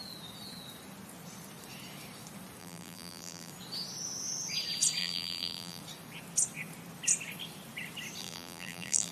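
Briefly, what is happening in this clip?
Birds chirping.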